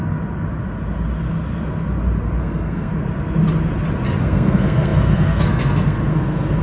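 Steady hum of city street traffic, swelling a little near the end, with several brief, sharp, high clinks about halfway through.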